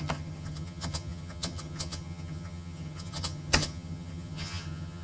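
Computer mouse button clicking about eight times at irregular intervals, ticking checkboxes one by one; the loudest click comes about two-thirds of the way through. A low steady hum runs underneath.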